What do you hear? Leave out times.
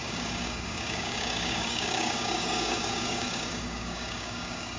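Small wood lathe running with a steady motor hum while a turning tool cuts a sugar maple pen blank.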